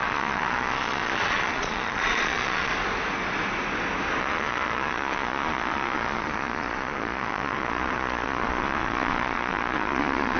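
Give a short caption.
Street ambience of road traffic.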